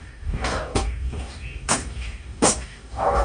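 A few faint footsteps on a garage floor, about one a second, and a short, soft pitched sound near the end.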